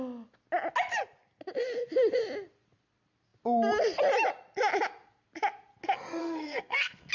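Baby laughing and giggling in short bursts, with a pause of about a second partway through.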